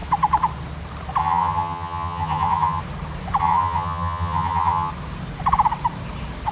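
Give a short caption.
Taiwan barbet calling.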